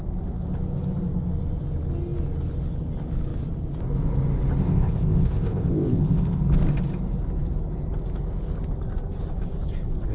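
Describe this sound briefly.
Continuous rumble of a vehicle driving through city traffic, heard from inside, with a faint steady whine over it.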